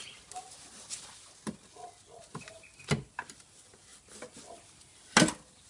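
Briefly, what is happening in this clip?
Scattered knocks, clicks and clunks as the intercooler is worked loose and lifted off the engine.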